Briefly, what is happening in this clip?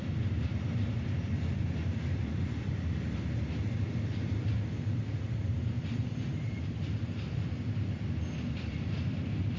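Eas high-sided open freight wagons rolling past, their steel wheels making a steady low rumble on the rails.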